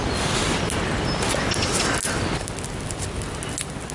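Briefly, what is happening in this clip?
Small campfire of dry grass tinder and thin sticks catching light: scattered sharp crackles and pops.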